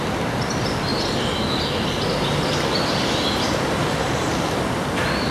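Steady outdoor background rumble, with faint bird calls chirping on and off high above it.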